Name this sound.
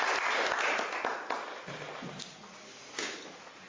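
applause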